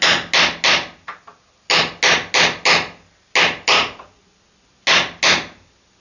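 Hammer driving small nails through a clinker dinghy's wooden plank into the transom. Sharp ringing blows about three a second come in bursts of four, then two, then two, with short pauses between them and a couple of lighter taps after the first burst.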